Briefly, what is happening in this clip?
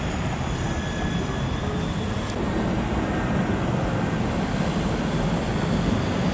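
A tram running on its rails.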